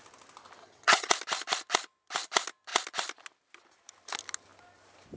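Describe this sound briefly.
Airsoft electric guns firing.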